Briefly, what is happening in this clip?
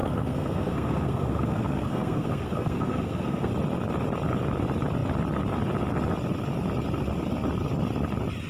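Battery-powered toy airplane running with its propellers spinning, giving a steady, engine-like noise with a faint whine.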